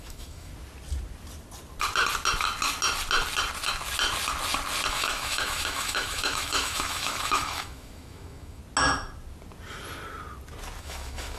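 Shaving brush whipping lather in a metal bowl for about six seconds: a rapid stirring swish with many small clinks of the brush against the metal. About a second later a single sharp clink, then faint brushing of lather on the face near the end.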